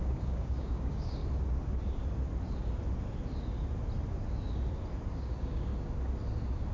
Botanical Gardens, Madrid, closing time
World Listening Day, WLD